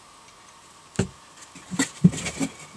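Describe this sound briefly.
Cordless drill-driver driving screws into pine boards: loud short bursts in pairs.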